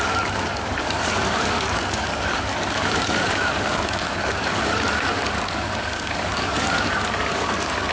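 Electric radio-controlled scale semi-trucks driving in tow, one pulling the other by a strap: a faint motor whine that rises and falls, over the steady noise of small tyres rolling on rough pavement.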